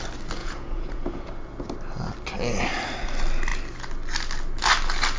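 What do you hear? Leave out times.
Trading-card pack wrappers crinkling and tearing and a stack of cards being handled and flicked through, a run of crisp crackles and clicks.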